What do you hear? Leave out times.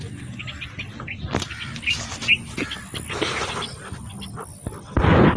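Small birds chirping faintly outdoors.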